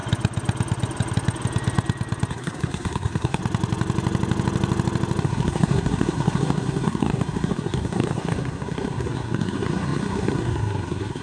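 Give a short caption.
Small engine of an old Sears garden tractor running just after starting, its speed rising and falling several times.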